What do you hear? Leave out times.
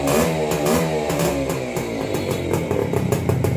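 Minsk motorcycle's single-cylinder two-stroke engine, freshly rebuilt, revved in quick repeated blips that rise and fall.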